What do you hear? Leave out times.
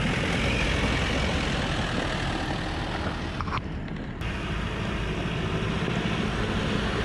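Off-road 4x4 vehicle being driven: steady engine and tyre noise with a heavy low rumble.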